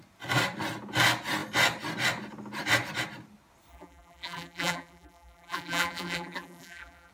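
Dovetail backsaw cutting down a half-blind dovetail socket in a board held in a vise. There is a run of quick back-and-forth strokes, about three a second, lasting some three seconds, then two shorter runs after brief pauses.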